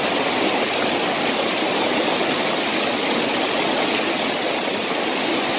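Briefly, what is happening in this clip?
Stream water rushing over rocks in a small rapid, a steady, loud rush.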